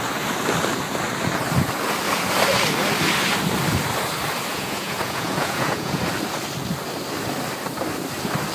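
Steady hissing rush of a snowboard sliding and scraping over packed snow, a little stronger about two and a half seconds in, mixed with wind on the microphone from the moving camera.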